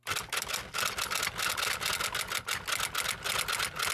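Typewriter keys clacking in a quick, slightly uneven run of about six or seven strikes a second.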